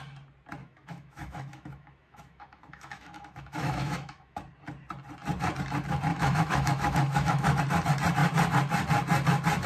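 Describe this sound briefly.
Handsaw cutting through a thin wooden strip in a plastic miter box.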